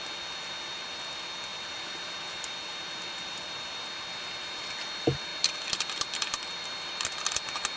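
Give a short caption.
Small hand tools clicking and tapping irregularly on a circuit board during capacitor replacement, over a steady background hiss.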